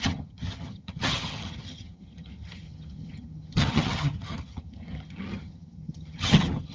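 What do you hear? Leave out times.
Snow shovel scraping snow off wooden porch boards in a series of short strokes.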